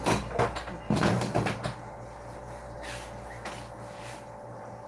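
A lid being set on a metal cooking pot on the stove: a few clattering knocks in the first two seconds. A steady low hum runs underneath.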